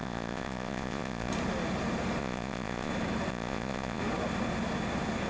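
Steady drone of a fire engine running hard to drive its pump, which feeds the aerial platform's water jet, with a thin high whine over it. A single knock sounds about five seconds in.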